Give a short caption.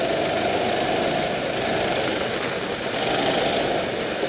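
Go-kart engine heard from onboard, running hard through laps: its pitch climbs as it accelerates down the straights and drops when the throttle is lifted for the corners, several times over.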